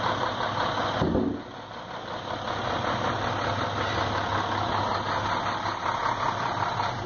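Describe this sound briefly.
Plow truck's engine idling steadily.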